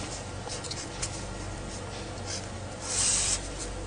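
A pen drawing lines on paper: faint scratching strokes, about a second in and again near three seconds, over a low steady hum.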